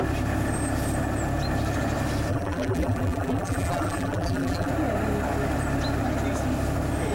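A canal cruiser's engine idling with a steady, even low rumble, with a few faint high chirps over it.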